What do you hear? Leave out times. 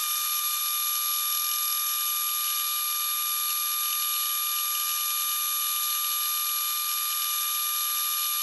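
Round column milling machine running a homemade fly cutter across the cast iron port flanges of a Cummins 5.9 exhaust manifold, milling them flat. A steady high whine with cutting noise.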